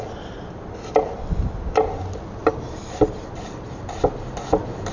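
Chef's knife mincing a shallot on a wooden cutting board: about eight separate, unevenly spaced knocks of the blade on the board.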